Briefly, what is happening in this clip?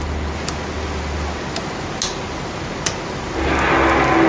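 Sharp, isolated metallic clicks from a hook pick and tension wrench working the pin stack of an ASSA cylinder. There are four clicks.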